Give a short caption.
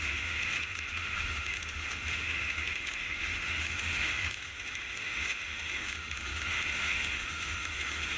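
Motorcycle riding on a rain-soaked road.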